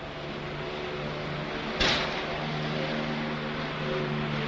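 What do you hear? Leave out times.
Street traffic: a motor vehicle's engine running steadily and growing louder.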